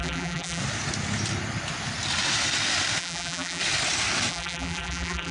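Wind noise outdoors, a steady rushing that swells for about two seconds midway, with a few faint clicks.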